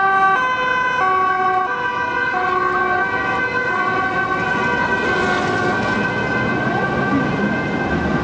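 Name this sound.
police siren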